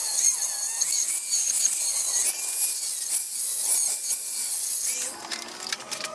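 Old Craftsman electric hand grinder, its universal motor run through a speed control box, whining at high speed as it grinds the sawn edge of a steel turbo support bracket smooth. The whine wavers a little in pitch and stops about five and a half seconds in, leaving a few faint clicks.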